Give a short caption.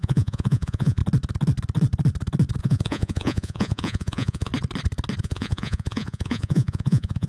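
Live beatboxing through a microphone on a PA.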